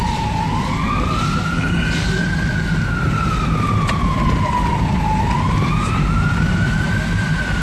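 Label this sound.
siren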